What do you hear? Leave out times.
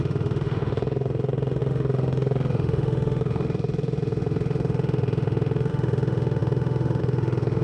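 Motorized outrigger boat's engine running steadily under way, a constant drone that holds one pitch.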